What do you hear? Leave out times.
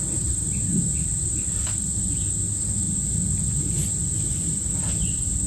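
Steady high-pitched insect chorus, a constant drone with no break, over a low rumble, with a few faint light knocks as wooden poles are handled.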